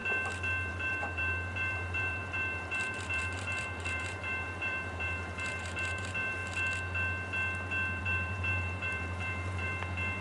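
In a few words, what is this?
railway bell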